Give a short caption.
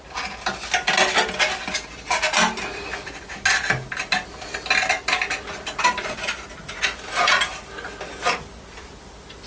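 Irregular light clicks, taps and metallic clinks of a thin sheet-metal exhaust-fan housing and its wiring being handled and worked loose by hand.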